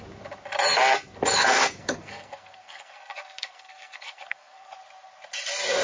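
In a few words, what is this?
drill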